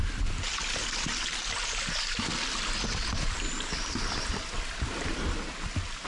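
Small mountain stream babbling steadily, with scattered light clicks and knocks.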